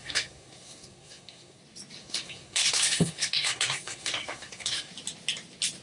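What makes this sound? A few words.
paper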